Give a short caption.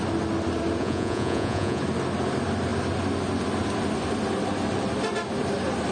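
A bus engine and road noise heard from inside the cabin while driving. The engine pitch falls and rises with speed, and horns honk several times.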